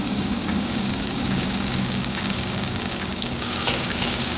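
Chicken drumsticks sizzling and crackling on the hot grate of a charcoal kettle grill, over a Vortex ring full of glowing coals.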